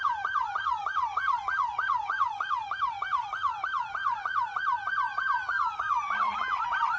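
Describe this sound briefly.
Several police car sirens sounding at once.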